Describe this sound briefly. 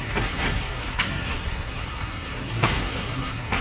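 A train running, heard from on board: a steady low rumble with irregular clacks of the wheels over rail joints.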